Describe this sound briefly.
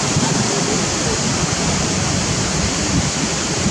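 Steady, even hiss of outdoor background noise.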